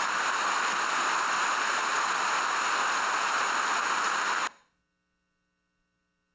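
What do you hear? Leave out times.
Rain falling on dense rainforest foliage.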